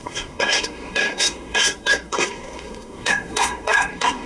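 A metal spoon knocking and scraping against a steel saucepan and mesh strainer as thick rose hip pulp is spooned out to be strained. It makes a string of about a dozen sharp metallic clinks, each ringing briefly, with a short pause about halfway through.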